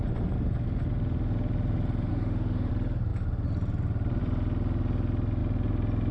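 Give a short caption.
ATV engine running while being ridden across grass.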